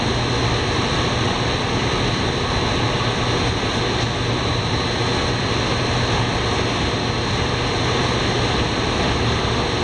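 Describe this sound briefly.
Fried-snack extruder production line running: a steady, dense machine drone with a low hum and a thin high whine throughout.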